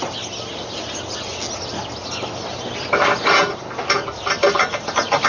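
Quick metallic clicks and clinks of a bolt, washer and nut being fitted by hand into the steel A/C cradle's mounting hole, coming in two bunches from about two and a half seconds in.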